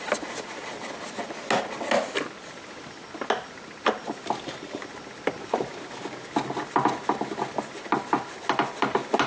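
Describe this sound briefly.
Scattered clicks and taps of a screwdriver working the screws out of a Husqvarna Rancher 455 chainsaw's plastic top cover, with small knocks of tool and hand against the plastic.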